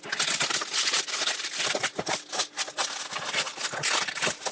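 Plastic storage tote being handled and its taped lid worked at: a quick, irregular run of scrapes, clicks and rustles.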